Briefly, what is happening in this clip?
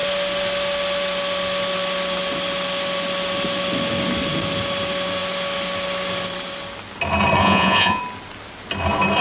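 Rasping hand strokes of an abrasive tool.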